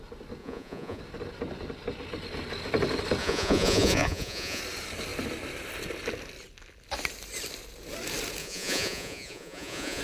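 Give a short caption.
Redcat Gen8 scale RC crawler driving through dry leaves and over rocks: leaves crunching and rustling under its tyres.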